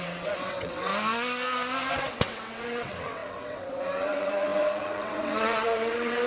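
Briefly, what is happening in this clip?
Rally cars on a tarmac special stage at full throttle, their engines revving hard with the pitch repeatedly climbing and dropping as each car approaches and passes.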